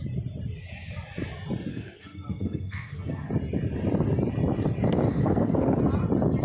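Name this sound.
car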